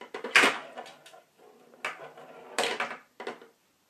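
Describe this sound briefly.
Small pool balls on a toy tabletop pool table clacking together and knocking against its wooden sides as a cat paws them about. The clacks come in four separate bursts with quiet spells between.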